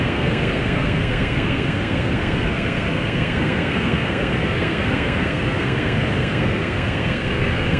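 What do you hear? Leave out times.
Steady distant rumble of two Class 56 diesel locomotives, each with a 16-cylinder Ruston-Paxman engine, hauling a loaded log train, mixed with a steady hiss of wind.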